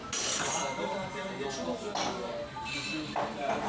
On the last day of the year 2018, people take fun. We are here in a crowded bar. Chartres is a discreet city. People speak softly.
Chartres, France, 31 December 2018